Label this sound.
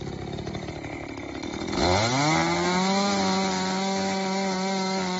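chainsaw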